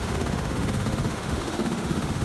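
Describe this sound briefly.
Helicopter running on the ground with its rotors turning, a steady loud drone of rotor and turbine.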